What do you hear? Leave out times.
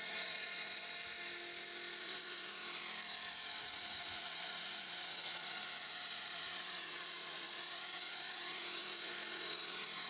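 Electric T-Rex 450 Pro RC helicopter with a five-bladed main rotor head running and hovering low: a steady high-pitched whine from the motor and drivetrain over the rotor blades' rush. Throughout, the tone of the rotor noise sweeps slowly up and down as the helicopter shifts height and position.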